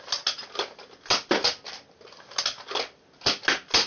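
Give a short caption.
Two Nerf Maverick revolver-style dart blasters being primed and fired in turn: sharp plastic clacks of the priming slides and rotating cylinders.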